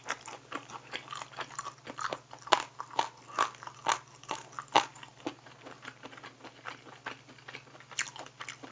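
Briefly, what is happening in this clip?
Close-miked eating of soy-garlic glazed fried chicken wings: crisp crunching bites and chewing, with many sharp crackles.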